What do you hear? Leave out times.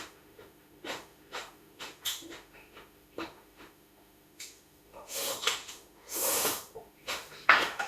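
A person eating.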